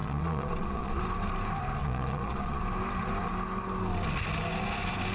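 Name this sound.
car engine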